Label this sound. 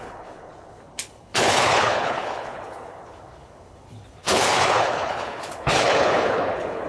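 gunshot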